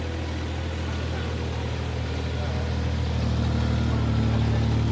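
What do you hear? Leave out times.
Small site dumper's diesel engine running and growing louder as the soil-laden machine drives up.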